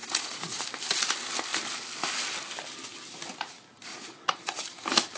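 Bubble wrap and a paper sleeve crinkling and crackling as they are pulled open by hand. The crackling thins out about four seconds in, with a few sharp clicks near the end.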